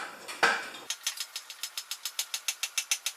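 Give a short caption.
Foot-pumped hydraulic scissor lift table being jacked up under a push mower.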